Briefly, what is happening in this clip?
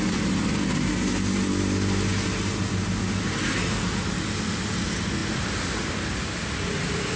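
Road traffic passing close by: car, van and motorcycle engines with tyre noise.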